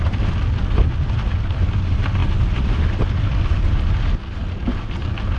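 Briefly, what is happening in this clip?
Wind buffeting the microphone of a rider on a moving mountain bike: a steady low rumble.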